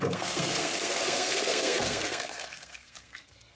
Sound effects > Objects / House appliances
Flushing the toilet water Recorded at my home with Tascam Portacapture X6 and Leaf Audio Contact Microphone positioned on the toilet.